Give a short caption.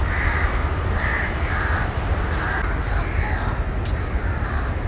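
Birds calling.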